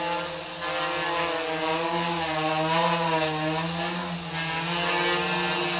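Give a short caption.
Quadcopter with MS2208 brushless motors and 8-inch props hovering: a steady multi-toned buzz whose pitch wavers gently as the motors make small speed corrections, with slow swells and dips in loudness.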